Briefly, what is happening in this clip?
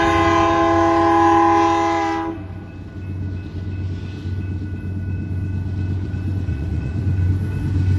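Air horn of a GE AC4400CW diesel locomotive leading a freight train, sounding the grade-crossing signal as it approaches.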